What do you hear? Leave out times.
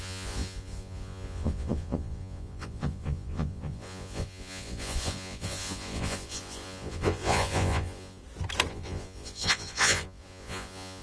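Clicks and taps of a Smart Fortwo's cabin controls being worked one after another: air-vent adjusters, buttons, the gear selector.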